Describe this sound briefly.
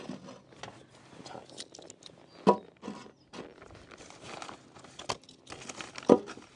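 Wood chunks set into the ash-covered steel firebox of a gravity-fed charcoal smoker: several sharp knocks of wood on metal.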